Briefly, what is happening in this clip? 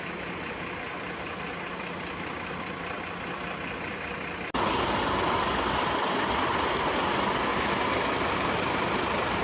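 Fire trucks' diesel engines idling steadily.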